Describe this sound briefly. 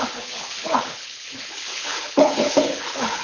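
Buckets of ice water poured over a seated man's head, splashing down onto him and the floor. It is a steady rush of water.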